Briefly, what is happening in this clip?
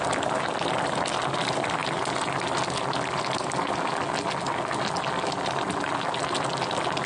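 Dinengdeng broth with moringa pods and grilled fish bubbling at a simmer in a stainless steel pot, a steady run of small pops and crackles.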